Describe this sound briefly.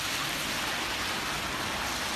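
Traffic on a rain-wet city street: tyres hissing on wet asphalt as cars pass, the hiss swelling and fading, over the steady hiss of rain.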